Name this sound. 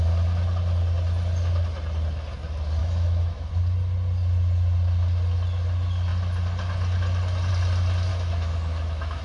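diesel engine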